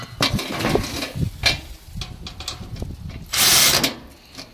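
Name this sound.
power drill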